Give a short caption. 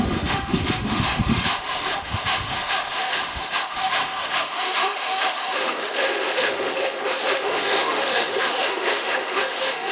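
Dried maize kernels rattling and scraping inside a sheet-metal roasting box over a wood fire as it is stirred by its handle: a continuous rapid rasping rattle as the corn roasts.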